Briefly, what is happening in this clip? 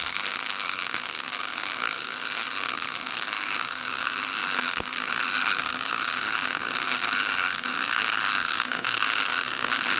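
MIG welder arc in gas-shielded short-circuit transfer, giving a steady crackling buzz with a low hum under it: the sound of wire speed matched to the voltage setting.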